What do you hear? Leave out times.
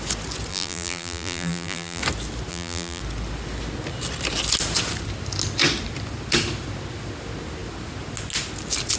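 Fingers pressing, poking and pulling clear glitter slime in plastic tubs, giving clusters of sticky clicks and crackles with quiet stretches between.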